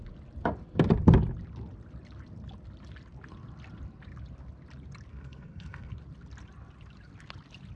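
Water splashing and trickling beside a kayak as a small hooked bass is brought in to the boat, with a short cluster of loud sharp splashes and knocks about half a second in, then soft dripping and small ticks.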